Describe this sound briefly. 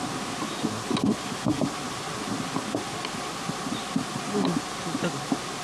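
A young macaque biting and chewing a piece of fruit: irregular soft munching with small clicks and smacks.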